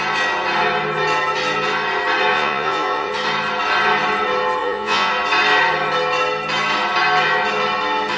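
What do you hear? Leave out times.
Church tower bells ringing in a continuous peal, with many strikes overlapping and their tones ringing on together.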